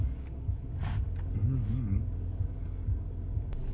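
Steady low rumble heard inside a car cabin, with a brief murmured voice partway through and a single sharp click near the end.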